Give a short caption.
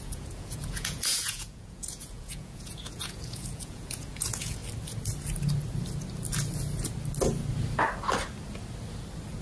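Sticky slime being scooped and stretched by hand: a run of wet clicks and pops.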